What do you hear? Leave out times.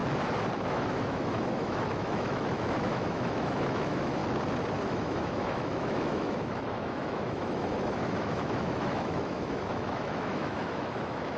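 Steady rushing noise, like wind on a microphone, on the onboard audio of an EasyStar FPV model plane in flight, with no clear motor or propeller tone.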